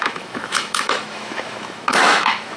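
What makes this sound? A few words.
airsoft rifle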